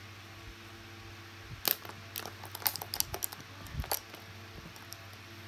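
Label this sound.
makeup tools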